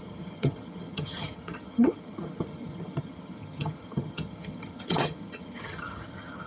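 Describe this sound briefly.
Washi tape being peeled off watercolour paper.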